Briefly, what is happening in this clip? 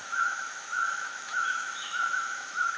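Forest ambience: a steady high insect drone.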